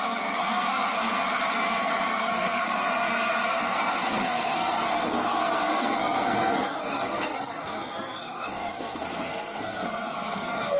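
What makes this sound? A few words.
steam locomotive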